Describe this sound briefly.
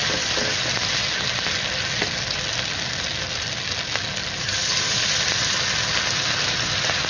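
Bakwan vegetable-fritter batter deep-frying in hot oil.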